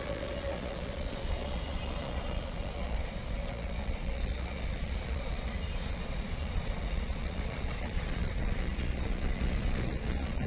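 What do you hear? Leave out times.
Container freight train's wagons rolling past at speed: a steady rumble of wheels on rail with a rushing hiss.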